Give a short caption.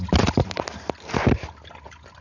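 Water trickling and running from a hidden leaking supply pipe in the ground, a leak the plumber suspects is a slab leak.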